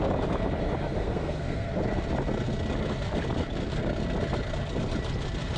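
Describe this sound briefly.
Hangkai 12 hp outboard motor running steadily as the small boat moves across choppy water, mixed with wind on the microphone and water against the hull.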